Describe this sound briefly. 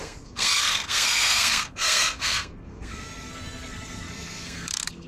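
Huina 1592 RC excavator's electric arm motors whirring through metal gears in a string of short bursts, each rising in pitch as it spins up and falling as it stops, as the boom, arm and bucket are worked.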